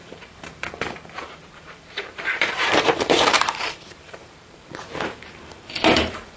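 Paper pages of a spiral-bound sketchbook rustling and crinkling as they are turned, with scattered small ticks, then a sharp knock near the end.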